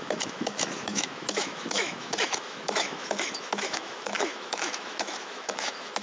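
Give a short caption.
Metal spade chopping and scraping into dry, stony soil and fern litter.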